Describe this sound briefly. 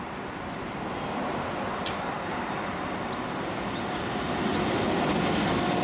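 A vehicle passing.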